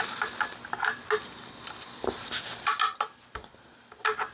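Steel parts of a disassembled Rossi Gallery .22 pump rifle clicking and clinking as the bolt is fitted by hand into the open receiver. A scattered series of sharp metallic clicks, the loudest pair about three seconds in.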